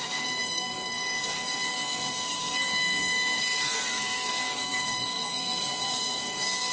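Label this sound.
surgical drill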